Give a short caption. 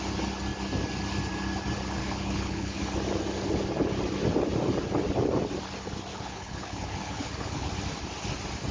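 Small motorboat's engine running steadily under way, with the rush and splash of water along the hull and wind buffeting the microphone.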